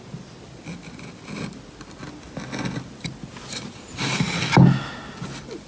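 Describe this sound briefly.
Hand carving V-tool pushed through linden wood, cutting short relief grooves in faint scraping strokes.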